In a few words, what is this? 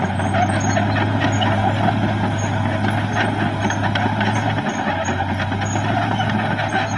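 bulldozer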